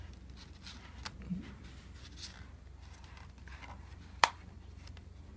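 Light handling of a glossy card-and-paper disc booklet: soft scattered rustles and taps of the pages under the fingers, with one sharp click about four and a half seconds in.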